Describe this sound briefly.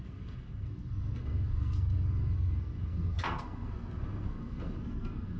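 Hands-on work noises as a band saw transmission and its drive belt are fitted.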